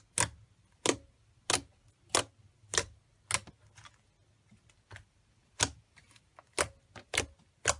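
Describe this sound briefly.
Slime being squeezed and pressed by hand, making sharp clicking pops.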